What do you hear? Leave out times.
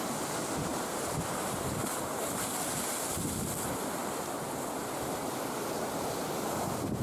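Small sea waves breaking and washing over shallow water, the hiss swelling as each breaker comes through, a few times over. Wind buffets the microphone.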